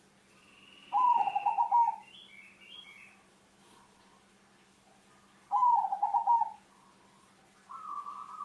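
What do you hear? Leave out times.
Crossbred zebra dove (perkutut) singing.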